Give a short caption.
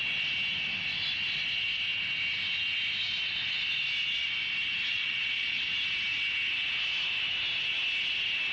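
Jet airliner engines running with a steady high-pitched whine over a rushing noise.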